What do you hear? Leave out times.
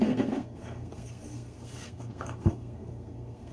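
A cardboard shoe box being handled.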